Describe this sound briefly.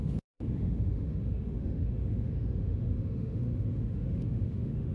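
Steady low road and engine rumble heard from inside a moving car's cabin.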